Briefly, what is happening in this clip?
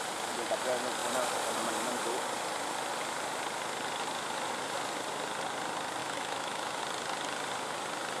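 Steady rush of breaking surf and sea.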